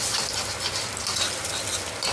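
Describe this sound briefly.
Metal spatula scraping and tapping against a stainless steel wok as eggs are stir-fried and scrambled, over a steady sizzle of hot oil. The clicks and scrapes come irregularly.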